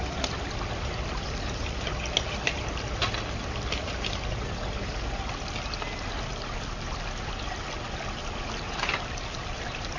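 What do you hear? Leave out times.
Steady trickle of running water, with scattered light clicks and clacks of thin bamboo strips being handled and laid down.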